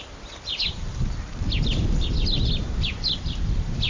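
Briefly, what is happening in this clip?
Small birds chirping over and over in short high notes.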